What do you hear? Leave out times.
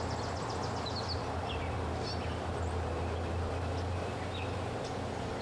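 Outdoor ambience.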